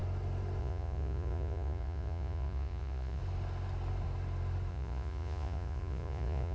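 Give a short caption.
Motorcycle engine running at a steady cruise, a deep, even hum; the bike is the BMW R1200GS boxer twin.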